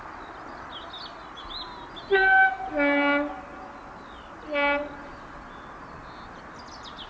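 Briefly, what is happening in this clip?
Diesel locomotive sounding its two-tone horn in the distance.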